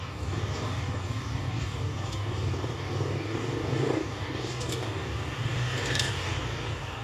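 A steady low hum, with a few light metallic clicks from binder clips being handled on a clamped acrylic amulet frame.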